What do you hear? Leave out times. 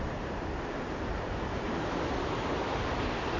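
Ocean surf breaking and washing up onto a sandy beach: a steady rushing wash of waves and foam.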